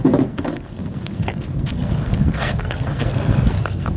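Wind on the microphone and water moving around a small boat, a steady rumbling hiss, while an angler plays a hooked fish close to the boat.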